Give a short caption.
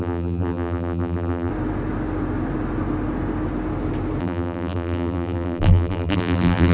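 Farm tractor engine running steadily, heard from the cab.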